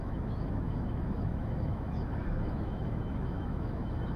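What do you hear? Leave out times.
Steady outdoor background noise, a dense low rumble like wind or distant traffic.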